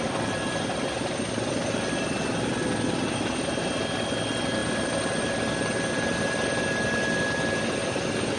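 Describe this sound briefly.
Helicopter in flight heard from inside the cockpit: steady engine and rotor noise with a constant high whine running through it.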